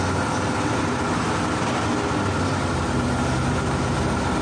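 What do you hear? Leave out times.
A truck-mounted crane's engine and hydraulics running steadily while it hoists a load.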